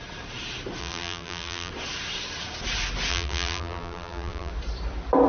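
Gloved hand rubbing linseed oil into a wooden shovel handle, a run of brisk strokes about three a second for some three and a half seconds. Just after five seconds in, two loud knocks as the shovel is put down on the wooden workbench.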